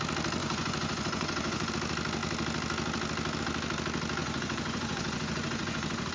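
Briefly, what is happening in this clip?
Two-wheel hand tractor's single-cylinder diesel engine running steadily as it pulls a trailer.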